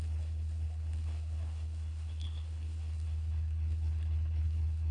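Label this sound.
test tone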